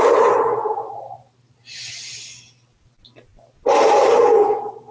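A woman taking slow, deliberate deep breaths: a long breath blown out through pursed lips, a quieter breath drawn in, then a second long exhale about four seconds in.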